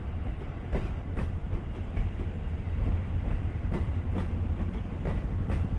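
Train wheels clacking over rail joints and points, a sharp clack every half second to a second over a steady low rumble.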